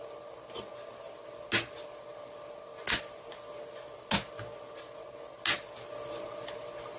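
Four sharp clicks, about a second and a half apart, as a thin metal pick pries at the plastic end cap and case of a Xiaomi 10000 mAh power bank.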